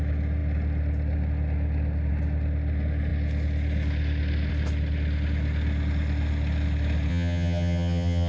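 Bobcat 753 skid-steer loader's diesel engine running steadily with a deep, even hum, the pitch holding level with no revving.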